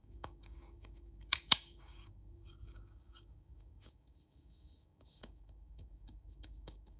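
Close-up handling of plastic skincare bottles: faint taps, rubs and small clicks, with two sharper clicks in quick succession a little under one and a half seconds in.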